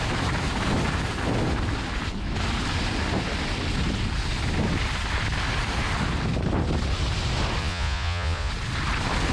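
Wind buffeting the microphone of a skier's helmet camera on a fast downhill run, a steady loud rumble, with the hiss and scrape of skis running over firm, icy snow.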